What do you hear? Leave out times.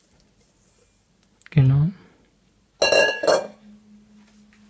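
A small stainless steel mixing bowl set down on a stone countertop.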